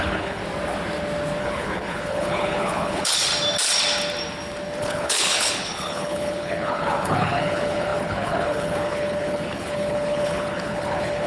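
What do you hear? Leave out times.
Steel longswords clashing in a fencing exchange.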